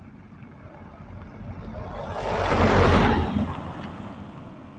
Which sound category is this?
Sound effects > Vehicles